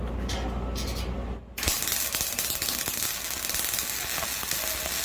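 Hobart Handler 125 wire-feed MIG welder laying a bead on steel flat bar. After a low hum, the arc strikes about one and a half seconds in and crackles and sizzles steadily for about four seconds, then cuts off sharply as the trigger is released.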